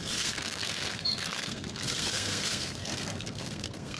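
Plastic bags and packaging rustling and crinkling as items are handled and bagged at a convenience-store checkout, with a short high beep from the checkout scanner about a second in.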